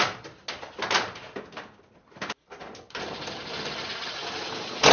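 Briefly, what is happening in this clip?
A 6-inch round sheet-metal duct section being handled and pushed together at a joint overhead: irregular scrapes, rattles and knocks of thin metal.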